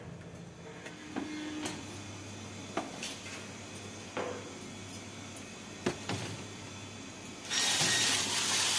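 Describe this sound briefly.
Aluminium sheet tray being handled and slid into a deck oven over a low steady hum.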